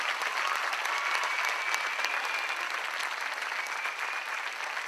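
Large theatre audience applauding, a dense steady clatter of many hands clapping.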